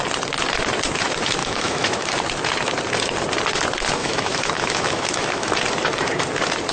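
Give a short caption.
Wood fire crackling in an open fireplace: irregular sharp pops and snaps over a soft, steady hiss.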